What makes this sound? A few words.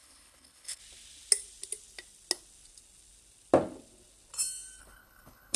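fizzing drink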